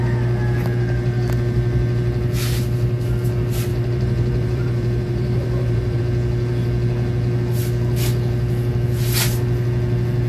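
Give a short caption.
Hair dryer running steadily as the air blower of a homemade waste-oil burner stove, blowing through a steel pipe into the burning oil: a constant hum.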